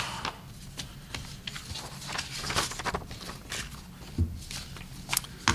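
Sheets of paper rustling and crackling as they are handled close to a table microphone, with a soft thump about four and a half seconds in and another near the end.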